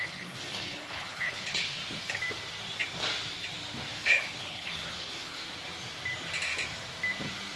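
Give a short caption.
Electric RC off-road cars racing on an indoor track: their motors whine in short rising and falling bursts as they accelerate and brake, with a few sharp clicks of cars landing or striking the track boards.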